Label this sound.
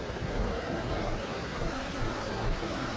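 waterfall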